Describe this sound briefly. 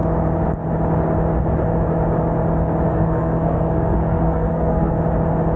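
Motorcycle engine running at a steady cruise under heavy wind noise on the bike-mounted microphone.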